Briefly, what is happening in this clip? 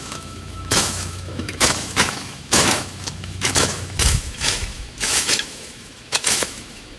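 Machete blades swishing and slicing through weeds and grass close to the ground.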